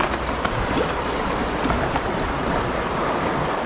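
Shallow river water rushing over rocks and gravel, a steady even rush.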